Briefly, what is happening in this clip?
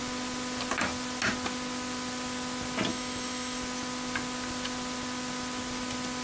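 Plastic keys of an Alesis V49 MIDI keyboard clicking into place on the key frame as they are refitted by hand: scattered sharp clicks.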